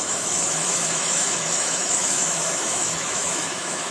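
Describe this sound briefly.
Oxy-acetylene torch burning with a loud, steady hiss, heating a tapered roller bearing so that it expands and slips off its shaft.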